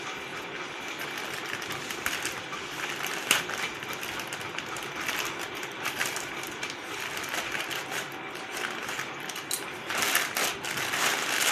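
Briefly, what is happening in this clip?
Thin plastic courier mailer bag crinkling and crackling as hands cut and pull it open, with irregular rustles and a few sharp crackles.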